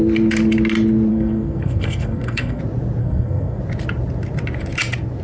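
Die-cast metal toy cars being handled in a cardboard box: a scatter of small clicks and light scrapes as they knock against each other and the cardboard.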